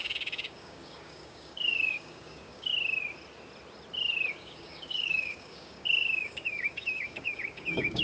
Truro Mocking Bird, Truro, Ma, Cape Cod
Truro Ma, Cape Cod, Mocking Bird